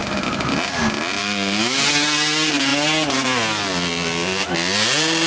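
Dirt bike engine revving hard, its pitch climbing and dropping several times, as the rider fights up a steep loose-dirt slope with the rear wheel digging in.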